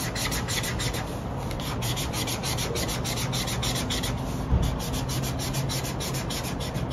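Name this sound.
marker on paper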